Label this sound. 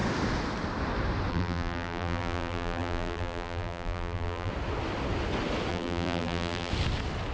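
ocean waves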